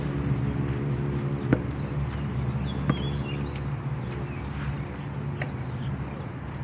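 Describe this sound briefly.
Basketball bouncing on a hard outdoor court: a few scattered bounces.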